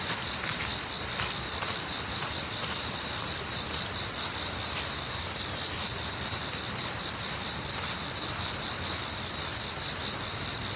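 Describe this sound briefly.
Insects chirring in a steady, high-pitched chorus.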